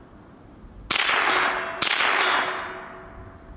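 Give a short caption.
A Ruger Charger .22 LR semi-automatic pistol is fired at a hanging steel gong, and each hit sets off a sharp metallic clang that rings on and fades.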